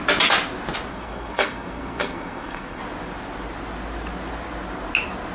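Small sharp metal clicks of a watchmaker's screwdriver working a screw in a Rolex calibre 1556 movement. A quick cluster of clicks comes under half a second in, single clicks follow about one and a half and two seconds in, and one sharp click with a brief ring comes about four and a half seconds in.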